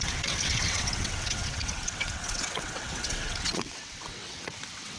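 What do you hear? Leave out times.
Fish and French fries deep-frying in hot grease in an outdoor fish cooker.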